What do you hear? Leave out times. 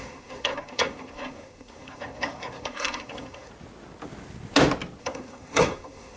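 Circuit breakers being snapped onto the bus of a breaker panel: a string of sharp plastic clicks.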